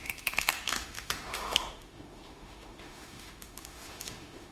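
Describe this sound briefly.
Cooked shellfish shell cracking and crackling as it is broken and peeled away from the meat by hand.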